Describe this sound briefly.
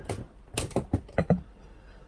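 Laptop keyboard keys being pressed: a dozen or so separate taps and clicks at an uneven pace, with pauses between them.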